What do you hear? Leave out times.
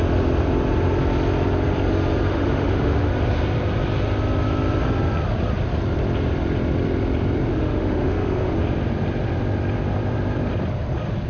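BMW R1100RT's boxer twin engine running under way.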